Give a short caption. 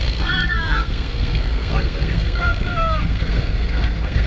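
Motorcycle engine running under way, with steady road and wind rush on the rider's microphone. A few groups of brief high chirps come and go.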